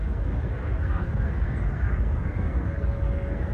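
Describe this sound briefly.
Birds calling, with repeated honking calls, over a steady low rumble.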